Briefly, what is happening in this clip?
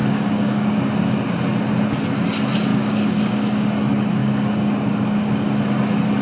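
Steady low hum of kitchen equipment, with a few sharp clinks and taps of utensils and containers.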